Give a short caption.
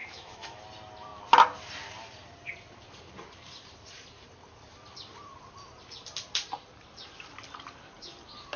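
Plastic baby bottle and cup handled on a table.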